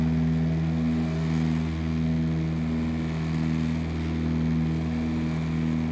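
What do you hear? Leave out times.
Dash 8-100 twin turboprops heard from inside the cabin during climb-out after takeoff: a loud, steady propeller drone with a slow, regular pulsing beat.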